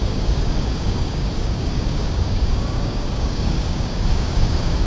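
Wind rumbling on the microphone over a steady rush of breaking surf.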